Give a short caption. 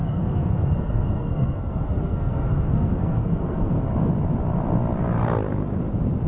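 Motorcycle on the move.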